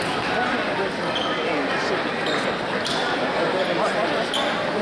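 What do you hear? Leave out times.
Basketball game sound in a gym: a crowd talking and shouting while a basketball is dribbled and bounces on the hardwood court.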